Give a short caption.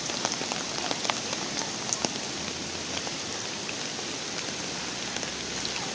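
Heavy rain falling steadily, with scattered sharp drop taps close by, over the rush of a swollen flooding river.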